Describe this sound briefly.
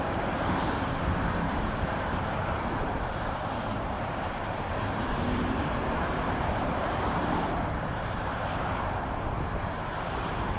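Steady noise of heavy multi-lane freeway traffic: tyre and engine sound from many cars passing below in both directions.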